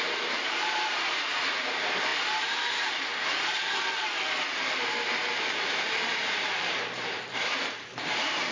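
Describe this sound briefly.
Corded electric drill with a large bit boring through a steel flat bar, following a pilot hole.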